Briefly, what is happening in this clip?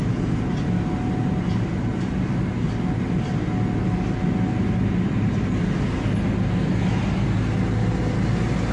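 Car interior noise while driving in town: the engine's steady low hum and tyre and road noise inside the cabin, swelling a couple of times.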